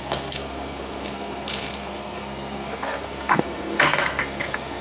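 Handling noises of die-cast toy cars and a carded blister pack being picked up and set down on a counter: scattered small clicks and rustles, busiest about three and a half seconds in, over a steady low hum.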